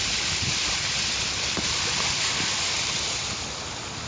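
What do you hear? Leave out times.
Water hissing and splashing on a flooded street.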